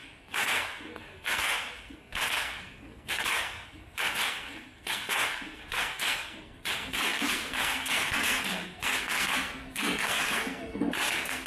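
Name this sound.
whip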